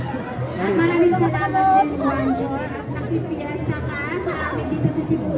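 Speech only: voices talking, with the chatter of a crowd around them.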